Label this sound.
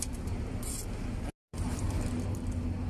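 scissors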